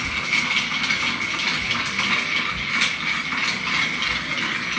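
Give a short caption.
Ice cubes clinking and rattling against the inside of a glass mixing glass as a bar spoon stirs them round, a steady stream of small clicks. A faint steady high whine sits underneath.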